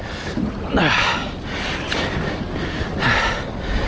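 A man breathing hard with grunting groans, two long heavy exhalations about two seconds apart, each falling in pitch. This is the strain of fighting a heavy kingfish on rod and reel.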